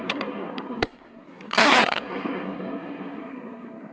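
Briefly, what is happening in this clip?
Consumer artillery shells from a Pyro Demon Holy Grail kit fired one after another: sharp cracks and about half a dozen loud booms, each trailing off in a long echoing rumble.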